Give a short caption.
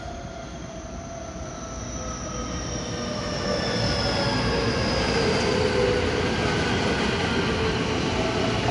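JR West 223 series electric train pulling in and slowing: several whining motor tones fall steadily in pitch as it comes closer and gets louder.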